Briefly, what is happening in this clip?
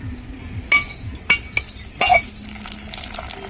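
Whole coconut being struck to crack it open: five sharp, ringing knocks.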